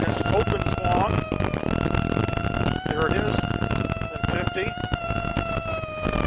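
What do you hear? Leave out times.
Plymouth Neon rally car's four-cylinder engine heard from inside the cabin, driven hard.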